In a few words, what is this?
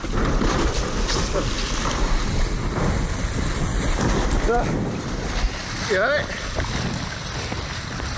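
wind noise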